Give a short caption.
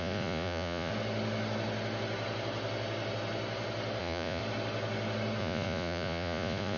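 Rockwell Delta toolmaker surface grinder running with its wheel on a balanced SOPKO hub, giving a steady, smooth hum as light passes are made across the work toward spark-out.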